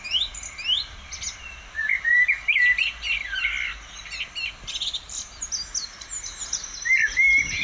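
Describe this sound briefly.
Small songbirds singing: many quick, high chirps and trills that rise and fall, coming in short runs.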